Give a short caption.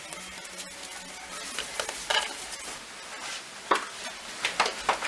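Soft rustling of hands rolling pieces of yeast dough into balls on a floured wooden board.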